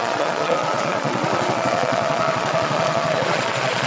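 An engine idling steadily, with a rapid, even pulse.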